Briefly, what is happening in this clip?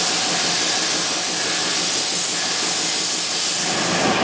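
Steady rushing hiss of air, the kind heard in an automotive paint booth.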